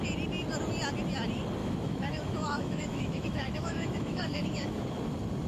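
Wind rushing over the microphone of a moving motorbike, mixed with the bike's running and road noise as a steady low rumble.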